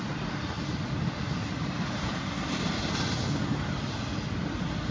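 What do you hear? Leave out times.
Florida East Coast Railway double-stack intermodal freight cars rolling past: a steady rumble of steel wheels on the rails with rattling clatter.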